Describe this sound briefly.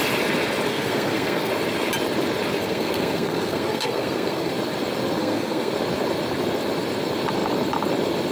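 Camp cooking: a steady hiss of food frying on a hot pan over a stove, with a few sharp clicks and pops.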